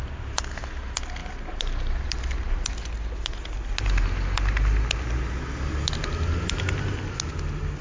echo sounding traffic circle, to find the best reverb.
(SD702, DPA4060)
Maribor, Slovenia, 28 May 2012, ~11:00